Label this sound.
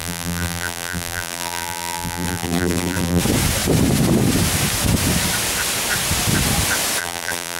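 bird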